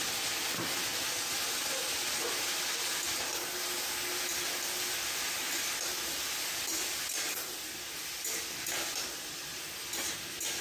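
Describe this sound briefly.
Chopped vegetables sizzling in oil in a steel wok, stirred with a spatula that scrapes and clinks against the pan now and then.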